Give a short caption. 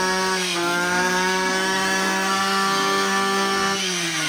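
Kioritz Echo 2501 25cc two-stroke brush-cutter engine, just pull-started, revved up to high speed and held there.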